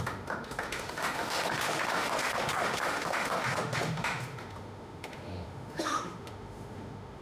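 Audience applauding: scattered claps build into a burst of applause, which dies away about four seconds in.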